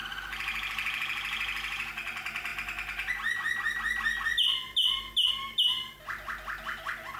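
Malinois waterslager canary singing: long rolling trills, broken about four and a half seconds in by four loud, separate falling notes, then a run of quick lower notes before the rolling trill comes back near the end.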